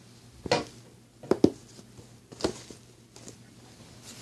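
A few light taps and knocks, one after another about a second apart with a quick double near the middle, from things being handled, over a faint steady low hum.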